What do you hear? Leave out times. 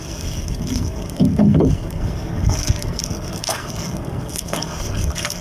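A small outrigger boat rocking on the water: water lapping at the hull under a steady low wind noise.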